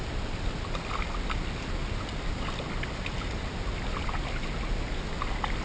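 Water swishing and lapping around a kayak as it is paddled along, with a few faint light ticks.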